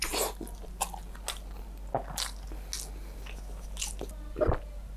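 A person biting into a piece of fried breaded chicken coated in cheese sauce, then chewing it with irregular wet crunches and mouth clicks, heard close up through a clip-on microphone. The bite just after the start is the loudest sound.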